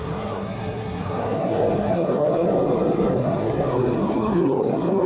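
F-35A Lightning II's F135 afterburning turbofan jet engine rushing, growing louder from about a second in as the jet comes around. Early on, a reversing alarm beeps three times, about a second apart.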